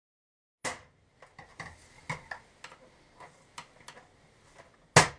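LED shop light fixture being handled against 3D-printed plastic brackets: a few light taps and clicks, then one loud sharp click about four and a half seconds in as the light snaps into a bracket.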